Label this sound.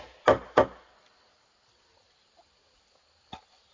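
chopping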